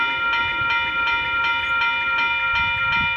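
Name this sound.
crossing bell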